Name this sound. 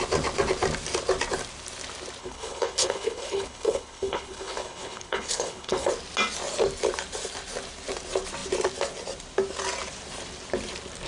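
frying pan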